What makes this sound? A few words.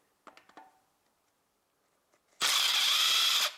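cordless power tool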